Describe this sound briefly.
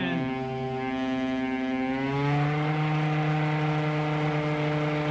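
Handheld immersion blender running in a bowl of chocolate ganache with a steady motor hum.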